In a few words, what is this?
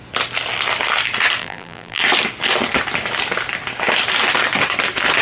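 cellophane wrap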